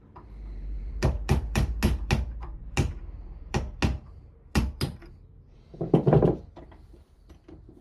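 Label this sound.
bayonet scabbard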